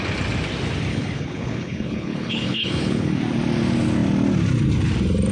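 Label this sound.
motorcycle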